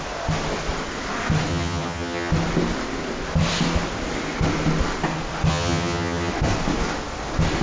de Septiembre, Centro, León, Gto., Mexico - Caminando por las criptas del templo expiatorio.
Walking through the crypts of the expiatorio temple.
Going down from the stairs at the entrance of the crypts and walking through its corridors trying to avoid the few people that were there that day.
*I think some electrical installations caused some interference.
I made this recording on March 29th, 2022, at 5:46 p.m.
I used a Tascam DR-05X with its built-in microphones.
Original Recording:
Type: Stereo
Bajando desde las escaleras de la entrada de las criptas y caminando por sus pasillos tratando de evitar la poca gente que había ese día.
*Creo que algunas instalaciones eléctricas causaron algunas interferencias.
Esta grabación la hice el 29 de marzo de 2022 a las 17:46 horas.
Usé un Tascam DR-05X con sus micrófonos incorporados.
Guanajuato, México, 29 March